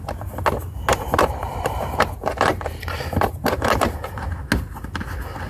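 Irregular sharp metallic clicks and clinks of a small hand tool working the screws that hold the blower motor in the car's heater box.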